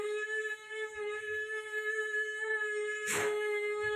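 A small handheld wind toy or whistle blown in one long, steady note. A short noisy burst cuts across it a little after three seconds.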